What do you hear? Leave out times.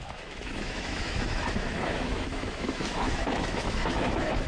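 YT Capra Core 3 MX full-suspension mountain bike descending a rough trail: tyres rolling over dirt and rocks, with the chain and frame clattering and knocking over bumps, and wind rumbling on the microphone. The noise surges and eases with the terrain.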